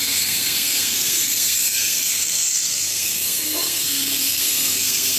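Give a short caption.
Steady, high-pitched machinery noise of a metal fabrication shop, with a few scattered knocks.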